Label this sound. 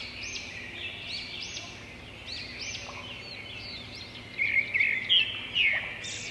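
bird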